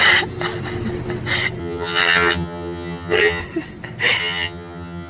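An orange tabby cat snuffling and rubbing its face in loose dried catnip on a hard tabletop: about five short breathy bursts, the loudest a little over one and a half seconds in.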